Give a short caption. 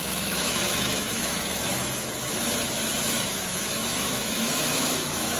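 Demolition derby truck engines revving over and over, their pitch rising and falling as the trucks push against each other.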